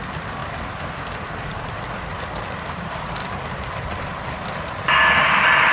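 Model train cars rolling along the track, a steady rumble with faint wheel clicks. About five seconds in, a much louder buzzy hiss with a steady high tone starts abruptly.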